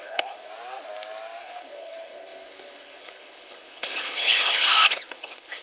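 Cordless drill driving screws into treated pine roof planks. The motor whirs up in pitch, then runs steadily. About three and a half seconds in comes a louder, higher-pitched whine lasting about a second.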